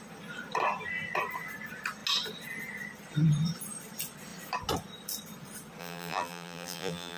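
Scattered, faint clicks and ticks of a small screwdriver working the metal screws of a washing-machine tap adapter as they are tightened onto the faucet spout.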